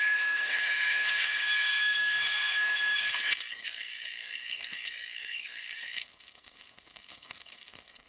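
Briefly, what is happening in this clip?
Adhesive tape pulled off its roll.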